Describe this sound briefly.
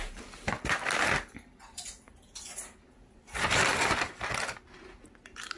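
Crinkling and crunching from a bag of Lotte Air Baked potato chips and its thick, crispy chips.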